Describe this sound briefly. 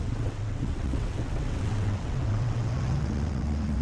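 Sea-Doo Fish Pro personal watercraft's Rotax three-cylinder engine running under way, with wind and water noise.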